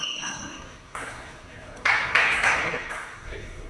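A short ringing ping at the very start, then sudden bursts of voices that echo around a large sports hall.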